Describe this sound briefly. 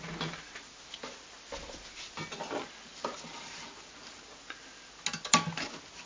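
A webbing strap being handled and rustling at a sewing machine.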